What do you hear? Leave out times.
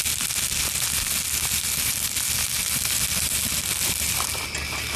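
Clam fried rice and beef patties sizzling in a cast-iron skillet over a campfire as a spatula stirs them.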